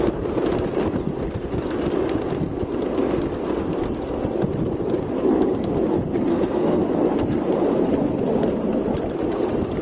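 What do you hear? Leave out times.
Steady rumble and rattle of a 1½-inch-scale ride-on train running along its track, heard from aboard, with wind buffeting the microphone.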